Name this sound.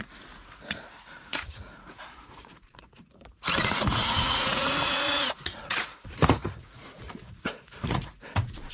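power drill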